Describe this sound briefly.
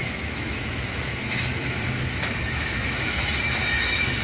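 Norfolk Southern freight train's double-stack container cars rolling past on the rails.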